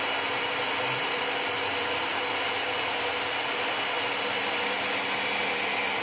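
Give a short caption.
CNC Tensilkut III milling machine running, its spindle and end mill cutting a wood composite blank into a tensile specimen: a steady whirring hiss, with fainter low tones that come and go and shift in pitch.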